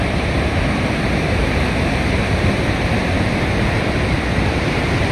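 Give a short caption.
Steady rushing roar of a fast, churning mountain river.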